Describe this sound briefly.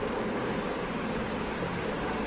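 Loud, steady rushing noise with a low rumble that holds level throughout, with no distinct tones or events.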